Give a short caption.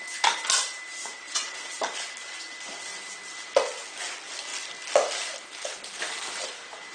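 Puppies and a cat scrambling around a sisal scratching post on a tiled floor: scattered sharp clicks, knocks and scrabbling, with a few loud knocks. A faint steady high tone runs underneath.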